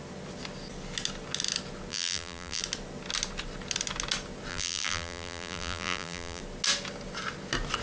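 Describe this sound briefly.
Plastic shutter and cocking mechanism of a Micona MF-165 35 mm film camera being worked by hand.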